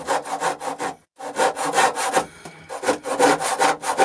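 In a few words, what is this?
hand saw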